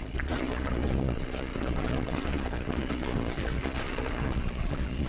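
Wind buffeting the camera microphone while a mountain bike is ridden over rough trail, with a steady low rumble and many small knocks and rattles from the tyres and bike over rocks.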